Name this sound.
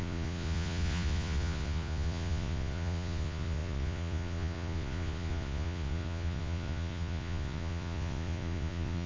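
machine hum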